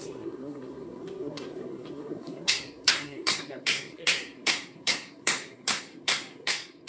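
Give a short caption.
Hand hammer striking a steel sheet over a round dishing tool held in a vise, forging it into a bowl.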